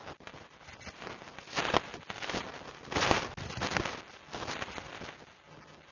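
Footsteps crunching and rustling through dry fallen leaves and brittle brush: a string of loud, irregular crackles lasting about four seconds, then stopping.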